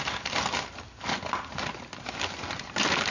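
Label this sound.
plastic bag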